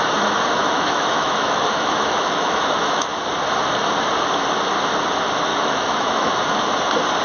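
Heavy rain falling steadily over a city, an even hiss, with two sharp ticks about two and a half and six and a half seconds in.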